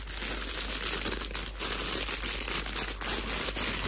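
Clear plastic garment bag crinkling and rustling as a hand presses and handles it, with many small crackles throughout.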